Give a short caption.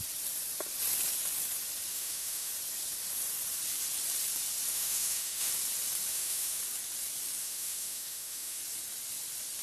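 Grubs sizzling in a metal wok over a wood fire, stirred with a wooden spatula.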